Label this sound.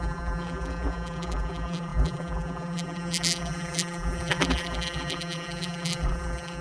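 rumble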